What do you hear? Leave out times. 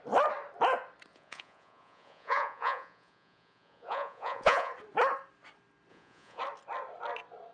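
Dog barking many times in quick runs of short barks with brief pauses between them.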